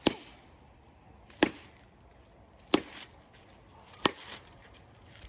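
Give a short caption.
A baseball bat striking a pumpkin on the ground.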